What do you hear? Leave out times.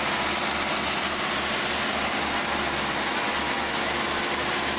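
Massey Ferguson tractors' diesel engines running hard under load while towing on a chain through loose soil, a loud, steady engine noise throughout.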